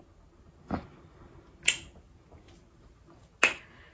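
Three single finger snaps, the first about a second in, the second a second later and the third near the end, each short and sharp with near quiet between them.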